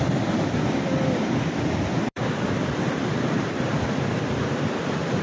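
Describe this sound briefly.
Fast-flowing floodwater rushing over rocks in a swollen mountain river, a steady, dense roar.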